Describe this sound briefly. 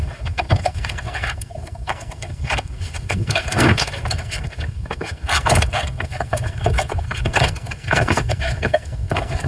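Scattered faint clicks, taps and rustles of hands handling a BMW navigation screen's plastic housing and circuit boards, with a few sharper clicks.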